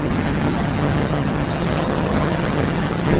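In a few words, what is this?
ocean surf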